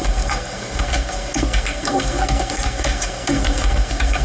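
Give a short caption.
Typing on a computer keyboard: a run of irregular, fairly quiet key clicks.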